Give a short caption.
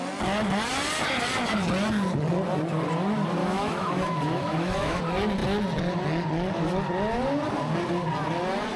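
Car engine revving hard, its pitch rising and falling over and over, over tyre squeal: a car spinning its tyres while drifting.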